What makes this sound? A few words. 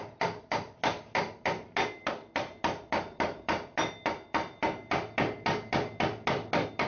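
hammer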